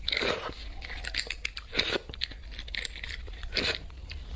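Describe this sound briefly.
Close-miked eating sounds: biting and chewing beef bone marrow from the bone, with irregular wet crunches and clicks.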